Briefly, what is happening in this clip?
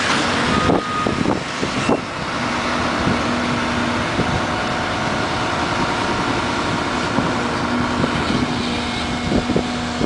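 Gradall XL4300 II wheeled excavator's diesel engine running steadily while it works.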